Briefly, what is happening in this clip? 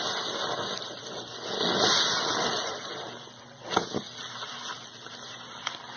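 Suds-soaked sponge squeezed and kneaded by rubber-gloved hands in a basin of foamy water.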